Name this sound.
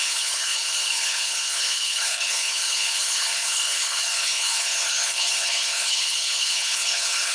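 rotary drill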